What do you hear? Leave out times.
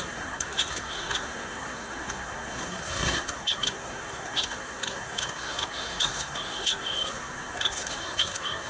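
Caged society finches giving short, soft calls again and again, with scattered sharp taps and clicks as they move about the cage; the taps are the loudest sounds.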